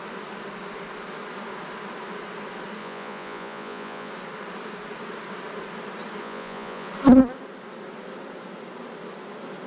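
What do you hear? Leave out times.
Steady buzzing of many honeybees around an open hive whose frames are being handled.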